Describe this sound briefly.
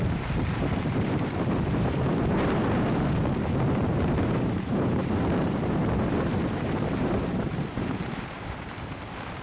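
Wind buffeting the microphone over the rush of the flooded River Conwy.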